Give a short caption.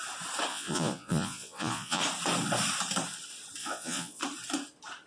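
Aluminum foil tape being pulled off its roll, its paper backing peeled away, and the tape rubbed down along the top seam of a cardboard box.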